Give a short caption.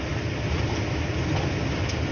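Truck engine and road noise heard inside the cab while driving: a steady low drone under an even rushing hiss.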